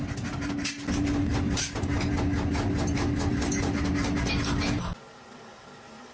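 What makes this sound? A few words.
hammer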